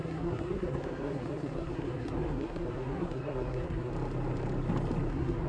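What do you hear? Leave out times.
Car engine and tyre noise heard from inside the cabin while driving slowly on a rough unpaved road: a steady hum with a low drone.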